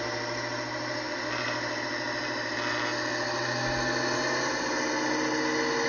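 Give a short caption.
Sound decoder in an Accurascale Class 55 Deltic model playing the diesel engine sound of the Deltic's twin Napier engines through the model's small onboard speaker, growing steadily louder as the model pulls away slowly along the track.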